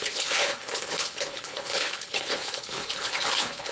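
Crinkling and rustling of a shiny pink plastic Ipsy mailer bag being pulled open and crumpled by hand: an irregular run of sharp crackles.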